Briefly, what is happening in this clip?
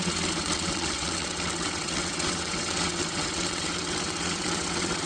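Vintage cabinet sewing machine stitching a straight seam through cotton flannel.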